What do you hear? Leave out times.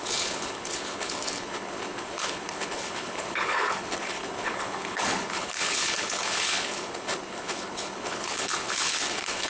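A plastic packet of chocolate sprinkles crinkling in the hand, with light rustles and taps as the sprinkles are scattered and pressed onto the sides of a chocolate pudding cake on a ceramic plate. The sounds come in short, irregular crackling rustles.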